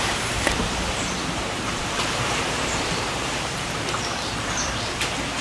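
Steady outdoor background hiss with a few faint, short, high chirps scattered through it and a couple of sharp clicks about half a second in.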